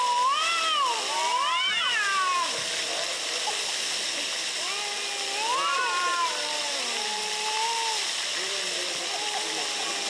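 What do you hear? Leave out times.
Two domestic cats yowling at each other in a territorial standoff.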